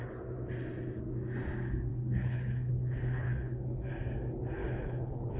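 A cyclist's heavy, rhythmic breathing while pedalling: about seven breaths, a little more than one a second, over a steady low hum.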